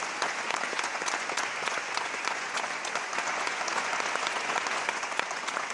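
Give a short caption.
Audience applauding steadily: dense, even clapping with no singing.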